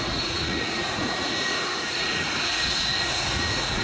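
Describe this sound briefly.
Rolls-Royce RB211 turbofans of an Icelandair Boeing 757-200 at taxi power: a steady jet whine with two high held tones over a constant rushing noise.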